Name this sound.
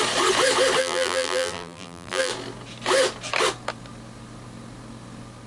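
servo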